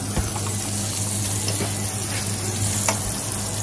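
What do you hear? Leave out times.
Food sizzling on a flat-top griddle over a steady low kitchen hum, with a few light clicks of utensils.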